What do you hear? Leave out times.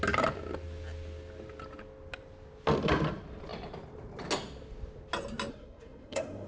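Metal knocks and clanks as an espresso portafilter is handled and locked into the group head of a La Marzocco GB5 X.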